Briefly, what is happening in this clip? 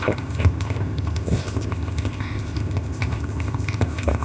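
Miniature schnauzer lapping liquid from a ceramic bowl: a run of quick, irregular wet laps and clicks, over a steady low hum.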